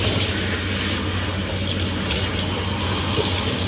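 Water running from a sink's pull-out spray head onto a wet dog, a steady hiss of spray with spattering.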